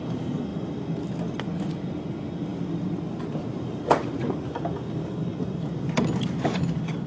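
Laboratory room tone: a steady low hum under scattered light clicks and taps of bench work, with one sharper click about four seconds in and a cluster of clicks near the end.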